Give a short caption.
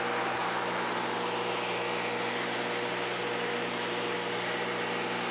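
Aquarium wet/dry filter system running: a steady pump hum under an even rushing hiss of high-flow water.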